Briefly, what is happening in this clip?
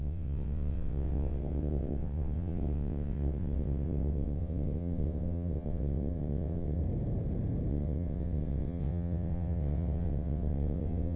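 2014 Honda CRF250L's single-cylinder four-stroke engine running under way.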